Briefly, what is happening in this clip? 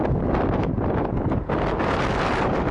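Wind buffeting the camera microphone.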